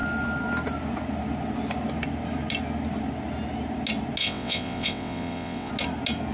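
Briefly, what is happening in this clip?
Irregular sharp tapping clicks on a plastic toy drill, about two dozen spread unevenly, some in quick runs, over a steady low hum.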